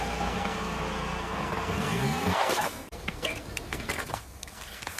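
Car engine running at low speed, its note rising about two seconds in. It cuts off abruptly, and crackling and sharp cracks follow as aluminium drink cans are crushed under a tyre, with a hissing burst of soda spraying out near the end.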